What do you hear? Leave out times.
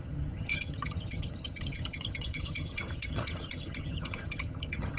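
Eggs cracked and beaten in a ceramic mug, a fast run of clinking.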